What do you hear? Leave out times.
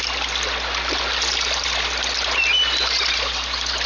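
Mountain stream water running and splashing as people wade through it, over a steady low hum.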